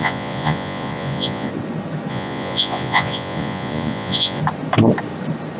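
Computer mouse clicking: a handful of short, scattered clicks over a faint low hum, with one louder thump about five seconds in.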